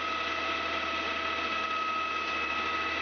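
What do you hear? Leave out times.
Truck-mounted concrete pump running steadily, with a high, steady whine over the engine.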